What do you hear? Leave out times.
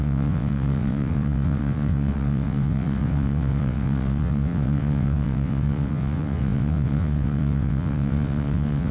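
Steady low rush of a waterfall, falling water making an even noise with no breaks.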